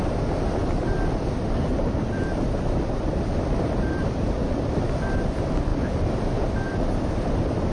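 Steady loud wind rushing over the wing-mounted microphone of a hang glider in flight. Faint short high beeps sound through it about once a second.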